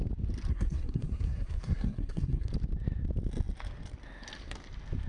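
Wind buffeting a helmet-mounted camera's microphone, a loud irregular rumble, with scattered knocks and rustling from the wearer moving.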